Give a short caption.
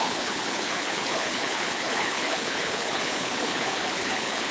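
Steady rushing roar of the glacier-fed Trümmelbach waterfall, an even wash of water noise with no breaks. Faint voices can be heard under it.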